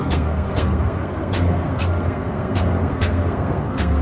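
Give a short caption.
Bus cruising on the highway, heard from inside the cab: a steady engine and road rumble.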